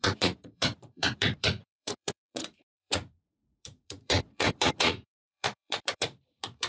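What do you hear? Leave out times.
Small magnetic balls clicking and snapping together in quick runs of sharp clicks as they are pieced into a structure.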